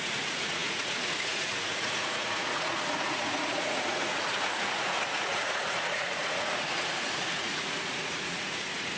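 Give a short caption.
Several battery-powered Plarail toy trains running on plastic track: a steady, dense whirring and rattling of their small motors and gearboxes and their wheels on the track.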